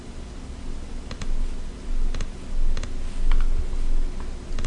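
Computer mouse button clicking several times, some clicks in quick pairs, over a low rumble.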